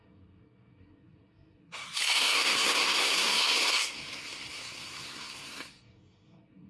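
Automatic scaffolding-crossbar welding machine's welding arc, a harsh even hiss. It starts sharply about one and a half seconds in and is loud for about two seconds, then drops to a quieter hiss for two more. It cuts off about five and a half seconds in.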